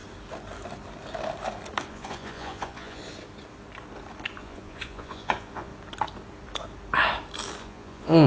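Person chewing crunchy Mr. Potato ghost-pepper potato chips, with scattered crisp crunches throughout. Near the end comes a puff of breath, then a short vocal sound sliding down in pitch.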